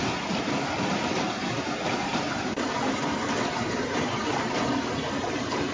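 Steady rush of flowing river water, with faint wet clicks of fingers working through the flesh of an opened freshwater mussel.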